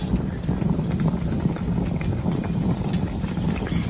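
Large tamale steamer pot on the heat: a steady low rumble with faint scattered crackle from the water in the bottom simmering only weakly, just topped up with more water.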